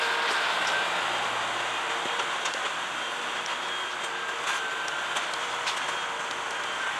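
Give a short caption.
LS compact tractor's diesel engine running steadily as the tractor moves and works its grapple.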